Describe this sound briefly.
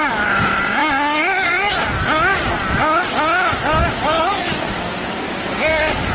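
Nitro RC buggy's small two-stroke glow engine revving up and down over and over as the throttle is worked.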